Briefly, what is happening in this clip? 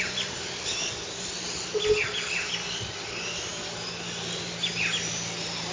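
Several electric 1/8-scale RC motorcycles race past, their motors whining and rising and falling in pitch as they speed up and slow down through the corners. Short beeps at one pitch cut in a few times and are the loudest sounds.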